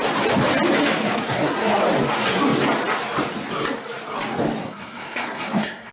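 Water running and splashing in a shower, loud and irregular, cutting off abruptly near the end.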